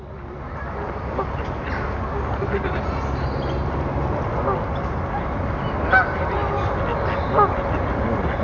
Soundscapes > Nature
A morning recording at Wolseley Nature Reserve, Staffordshire. Zoom H6 Studio, Mono. XY Mics.